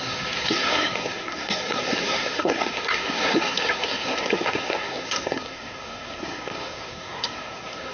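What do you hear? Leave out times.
Chopped vegetables and greens being dropped into a hot aluminium pot and stirred with a wooden spatula: irregular knocks and scrapes of the spatula on the pot over a light sizzle.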